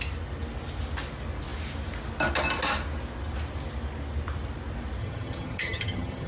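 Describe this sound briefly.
Kitchen handling sounds: dishes and utensils knocking and clinking in a few short bursts.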